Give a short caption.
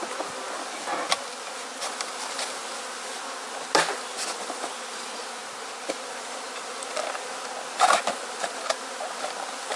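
Honeybees buzzing steadily around an opened hive, with occasional knocks of wooden hive boxes being handled.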